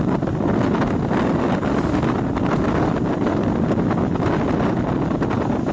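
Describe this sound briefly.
Steady wind buffeting the microphone aboard a passenger ferry under way, over the ferry's continuous running noise and water.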